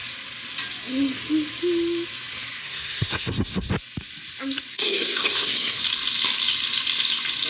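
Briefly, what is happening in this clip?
Pork belly frying in its own rendered fat in a stovetop pot, a steady sizzle.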